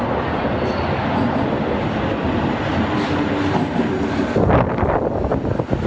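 Toei 12-000 series linear-motor subway train pulling into the platform. Its rumble grows as it approaches, with a steady hum, and there is a loud rush of noise as the front car passes about four and a half seconds in.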